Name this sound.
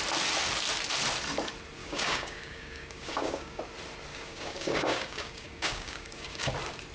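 plastic bag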